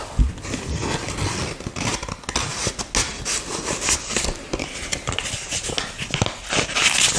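Kraft-paper envelope and greeting card handled close to the microphone: irregular paper rustling, sliding and crinkling, with light taps and scratches of fingernails on the card. A louder rustle comes near the end.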